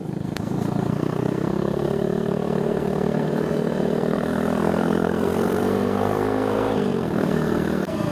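Yamaha Sirius FI underbone motorcycle's small single-cylinder four-stroke engine under way, heard from the rider's seat: it pulls up in pitch over the first couple of seconds, holds a steady cruise, then drops in pitch about seven seconds in as the throttle is eased.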